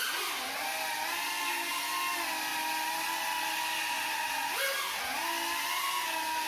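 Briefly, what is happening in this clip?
Micro FPV quadcopter's motors and propellers buzzing, the pitch rising and falling with the throttle; the props are damaged.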